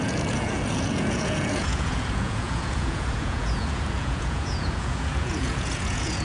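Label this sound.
robot tank motor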